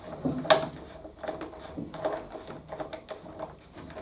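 Small irregular clicks and scrapes of an Allen key turning a screw in the leaf blower's plastic tube clamp, with hands handling the plastic housing.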